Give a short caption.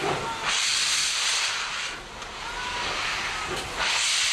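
ČSD class 423 steam tank locomotive 423.0145 standing with steam hissing.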